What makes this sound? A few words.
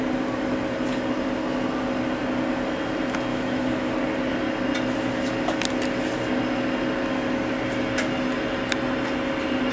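machine hum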